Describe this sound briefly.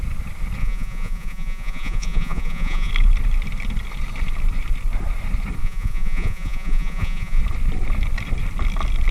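A mountain bike being ridden over a rough field track and onto a stony track, heard as a steady low rumble on the camera microphone. Scattered clicks and knocks come from the bike over bumps.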